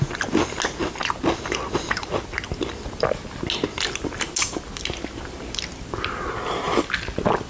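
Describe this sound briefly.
Close-miked chewing of a mouthful of chili with croutons, with irregular small crunches and wet mouth clicks.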